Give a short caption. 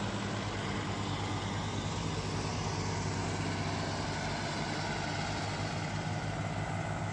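Diesel engines of a Farmtrac 45 and an Eicher 485 tractor running steadily under load, towing a sand-laden trolley through soft ground.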